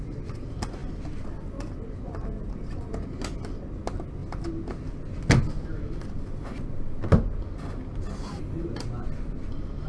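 Glossy Donruss Optic football cards being flipped through and slid off a stack by hand: irregular sharp snaps of card edges with light rustling, the loudest snaps about five seconds in and again near seven and a half.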